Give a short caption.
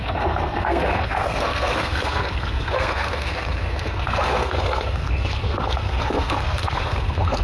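Shallow pond water splashing and dripping in many small, irregular splashes.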